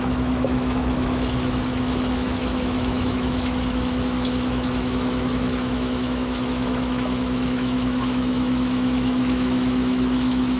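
Steady machine hum, one constant low tone over a continuous hiss, with a single faint tick less than a second in.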